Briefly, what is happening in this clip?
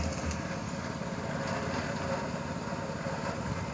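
Small engine of a portable drum concrete mixer running steadily at a constant speed, with an even hum and no change in pitch.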